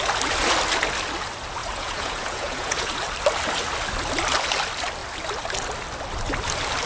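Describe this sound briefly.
Aquarium air-driven sponge filter bubbling, with water gurgling and splashing where the bubbles break the surface: a steady watery wash that swells louder now and then.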